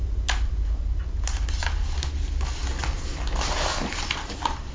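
Pages of a large picture book being handled and turned: a few light taps, then paper rustling and sliding for about two seconds.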